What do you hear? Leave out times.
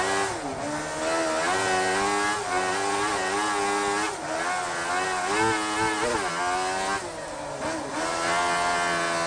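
Speedcar Xtreme racing car's high-revving engine heard from inside the cockpit, climbing in pitch under full throttle and dropping sharply at each gear change or lift, several times over, with a steady hiss of wind and tyres beneath.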